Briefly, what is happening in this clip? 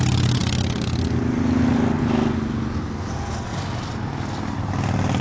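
Motorcycle engines running as a club ride goes by on the road, the engine sound swelling and easing several times as bikes pass.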